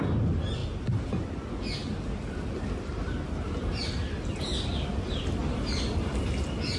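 Close-miked eating sounds as a meal of duck, rice and salad gets under way, with a sharp loud sound just after the start and a click about half a second in. From about halfway through, a run of short, high, falling chirps repeats every half second or so.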